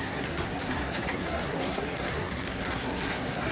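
A runner's footsteps on wet, firm beach sand: an even beat of steps, several a second, over a low steady rumble.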